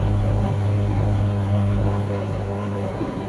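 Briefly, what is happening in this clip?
Diesel engines of a backhoe loader and a tractor running steadily with a low hum.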